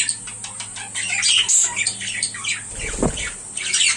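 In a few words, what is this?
budgerigar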